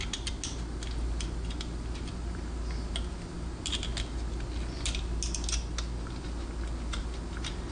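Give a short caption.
Scattered light clicks and taps of small metal valve-body parts and bolts being handled and fitted by hand, with a few sharper clinks, over a steady low hum.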